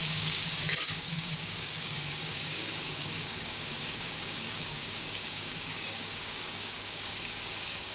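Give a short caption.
Prawns frying in hot mustard oil in a large aluminium kadai: a steady sizzle, loudest just after they go in and slowly dying down. A spatula stirs them.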